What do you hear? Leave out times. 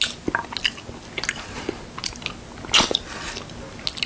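Close-miked biting and chewing of tempura-battered fried chicken wings: the crisp batter cracks in many sharp crunches between stretches of chewing.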